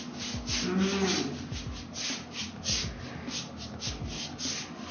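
Paintbrush scrubbing decorative paint onto a wall in quick repeated strokes, a rhythmic swishing of about three strokes a second.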